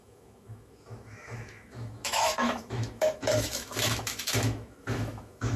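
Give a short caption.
Metal serving spoon scraping and knocking against a pan and a plate while thick, sticky kheer is dished out.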